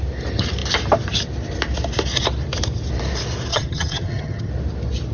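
Small paper squares being handled and laid down on a tabletop: faint, scattered paper taps and rustles, a dozen or so small clicks at irregular spacing.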